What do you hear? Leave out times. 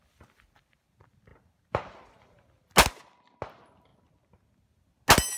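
A string of single handgun shots at an AR500 steel target.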